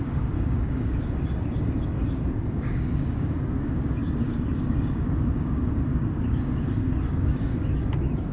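A steady low rumble with no clear pitch, with faint short high chirps now and then.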